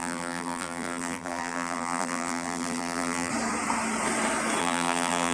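A vehicle engine humming steadily at one pitch over the hiss of traffic on a rain-wet road, growing slightly louder.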